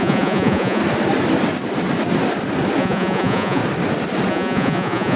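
Steady background din, an even rush of noise with no distinct single sound standing out.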